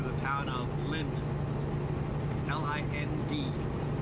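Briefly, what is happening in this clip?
Semi-truck engine and road noise droning steadily inside the cab at highway speed, with a constant low hum.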